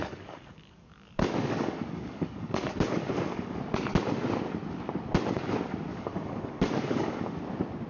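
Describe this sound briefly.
A Boomwow BW1512 30-shot, 500-gram consumer fireworks cake firing.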